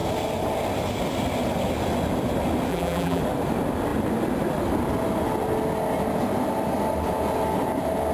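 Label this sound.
freight train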